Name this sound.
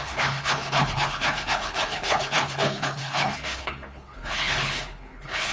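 hand abrading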